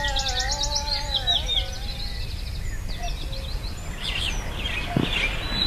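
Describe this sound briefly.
A chanted voice.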